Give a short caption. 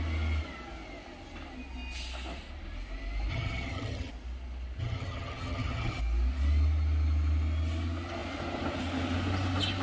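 Heavy diesel engines of dump trucks and a wheel loader running.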